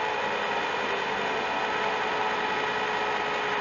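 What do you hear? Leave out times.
Old knee-type milling machine running steadily, its cutter milling a steel barrel-clamp blank held in the vise.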